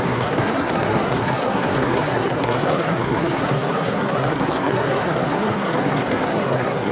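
Soft, steady rain falling: an even hiss of rain.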